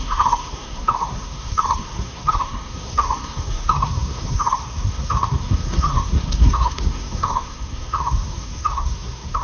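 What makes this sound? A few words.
bird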